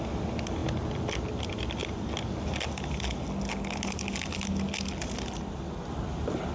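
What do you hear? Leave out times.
Plastic coffee sachet crinkling and crackling as it is handled and emptied into a mug.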